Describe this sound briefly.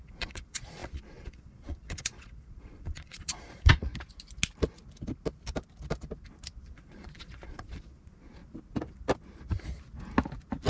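Small metal hand tools working on wire: wire cutters and a crimping tool clicking and snapping irregularly while stripping wire and crimping terminal connectors, with a few sharper snaps standing out.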